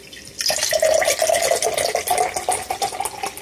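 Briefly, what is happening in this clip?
Honeydew bubble tea pouring from a can into a tall drinking glass.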